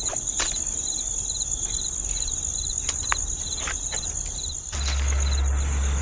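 Crickets and other night insects chirping steadily, with scattered footsteps on dry leaves and debris. About four and a half seconds in, a steady low rumble starts and becomes the loudest sound.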